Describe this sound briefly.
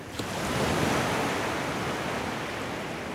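Ocean waves breaking and washing up a shore.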